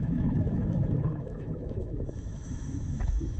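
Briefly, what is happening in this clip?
Muffled rumble of water moving around a submerged camera.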